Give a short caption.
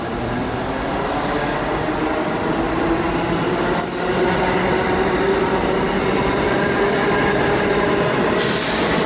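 R68 subway train accelerating out of the station: traction motors whining with a slowly rising pitch over wheel rumble, with a few sharp clicks along the way.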